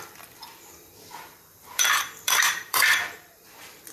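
A metal spoon clinks and scrapes against the side of a cooking pot three times, about half a second apart, as thick boiled tapioca is stirred.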